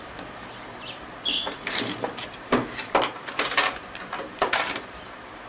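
Hands handling small tools and camera lens parts on a workbench: a quick series of clicks, taps and scrapes from about one and a half seconds in until about five seconds in, with a brief squeak at the start.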